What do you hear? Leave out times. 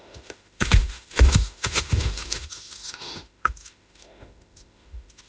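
Batoning wood with the Worktuff / Aurora Borealis Wolverine fixed-blade knife.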